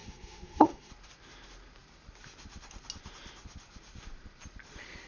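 Microfiber cloth wiping the inside of a non-stick frying pan: a faint, soft rubbing, with one brief louder sound about half a second in.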